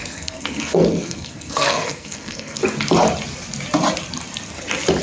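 Steel spatula stirring and scraping a thick mix of roasted ground moong dal and ghee in a steel kadhai: about five scrapes and knocks roughly a second apart, the first one the loudest.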